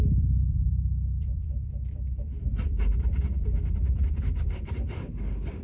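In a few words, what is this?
paintbrush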